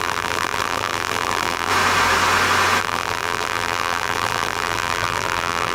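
Viessmann Vitodens 300 condensing-boiler combustion-air fan running at full speed, about 7000 rpm: a loud rush of air with a steady high whine. Near the end it slows, and the whine falls in pitch as it winds down. The fan has just been repaired and runs properly.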